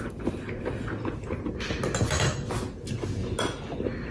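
A few faint clinks and scrapes of a metal spoon in a glass jar of chili oil as it is scooped out.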